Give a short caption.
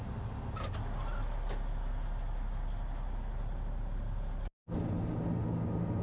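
Caterpillar bulldozer's diesel engine running loudly, heard from inside the cab.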